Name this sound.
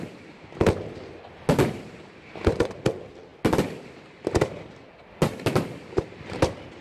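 fireworks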